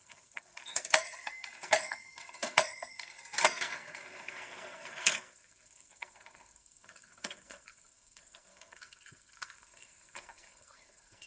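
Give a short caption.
A small metal bell on a vintage Fisher-Price parking garage toy dinging in three quick runs of four or five strikes, each ring lingering briefly, with plastic clicks and clatter from the toy between them.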